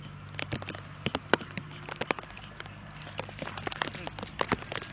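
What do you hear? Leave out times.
Water splashing and dripping with many scattered sharp taps as a wet net trap is handled over a shallow pond outflow, over a steady low hum.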